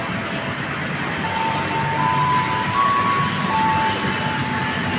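Steady rumble of vehicle noise, with faint held tones that step between a few pitches.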